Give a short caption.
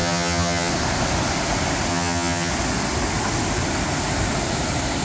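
Steady rush of water pouring over a low concrete spillway in a road culvert.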